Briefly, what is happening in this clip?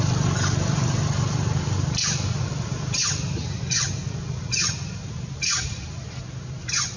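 Outdoor ambience: a steady low rumble.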